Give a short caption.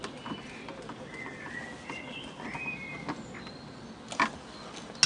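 Hard clicks and knocks from the plastic dashboard air vent being handled and pressed back into the fascia.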